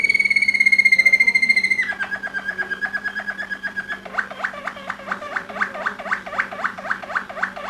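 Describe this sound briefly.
Male Malinois Waterslager canary singing.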